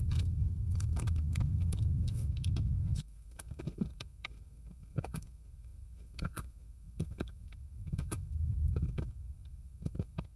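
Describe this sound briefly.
Lego plastic pieces being handled and snapped together: scattered sharp clicks, with a few louder snaps.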